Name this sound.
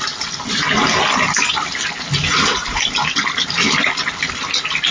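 simmering curry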